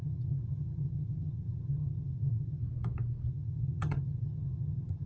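A few sparse key clicks on a Samsung Chromebook 3's low-travel laptop keyboard: a pair about three seconds in, another a second later and a faint one near the end. A steady low hum runs underneath.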